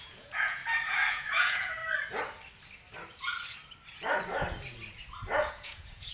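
A rooster crowing once near the start, in one long call. Then a dog barking in short single barks, about a second apart, through the second half.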